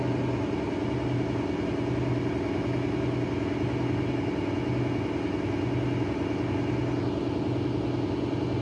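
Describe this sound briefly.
Daewoo DWD-FT1013 front-loading washing machine spinning with an unbalanced load: a steady motor and drum hum.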